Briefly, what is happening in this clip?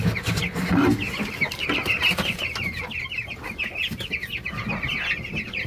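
A flock of young meat chicks and ducklings peeping together in a dense, continuous chorus of quick high chirps. A few knocks are mixed in.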